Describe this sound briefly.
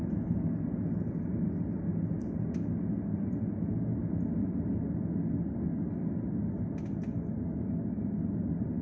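Road and engine noise heard inside a moving car's cabin.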